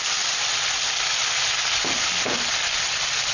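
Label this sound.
frying fish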